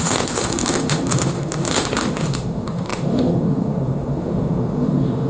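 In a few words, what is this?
plastic bag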